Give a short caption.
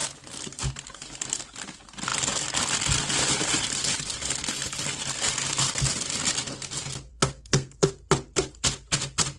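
Thin plastic bags crinkling and rustling as they are handled and pulled open.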